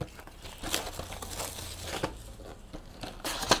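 Plastic shrink wrap being torn and crinkled off a sealed trading-card box, with irregular crackles and rustles.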